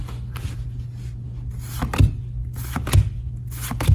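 Trading cards being handled and moved through a stack: faint sliding and light ticks, with two sharper knocks about a second apart, after the first couple of seconds.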